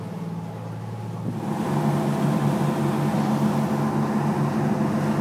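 Fishing boat's engine running steadily under way, with the rush of the churning wake. About one and a half seconds in, both grow louder and the rushing water noise comes up strongly.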